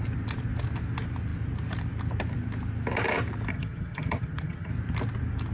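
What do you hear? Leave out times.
Metal clinks and clicks of a wrench, nuts and copper cable lugs as battery cables are bolted onto terminal studs, coming in scattered clusters, over a steady low hum.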